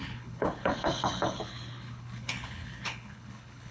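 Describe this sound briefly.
Irregular rattling and clicking over a steady low hum.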